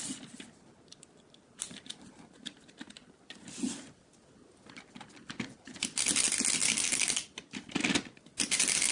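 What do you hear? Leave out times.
Small 3D-printed plastic jack parts clicking, snapping and rattling as they are fitted together by hand.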